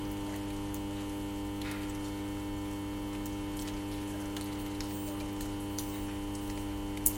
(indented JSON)
{
  "title": "Švabiceva ulica, Ljubljana - hum of transformer station",
  "date": "2012-11-05 22:55:00",
  "description": "electric hum of transformer at a parking deck, dripping water",
  "latitude": "46.04",
  "longitude": "14.50",
  "altitude": "297",
  "timezone": "Europe/Ljubljana"
}